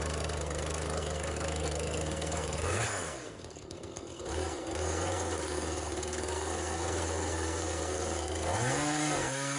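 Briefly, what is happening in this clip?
Two-stroke petrol chainsaw being pull-started.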